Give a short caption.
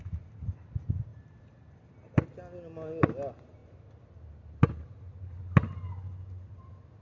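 Basketball bouncing on a packed dirt driveway.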